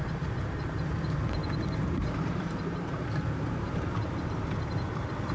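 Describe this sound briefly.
Steady low rumble of a vehicle in motion, heard from inside it.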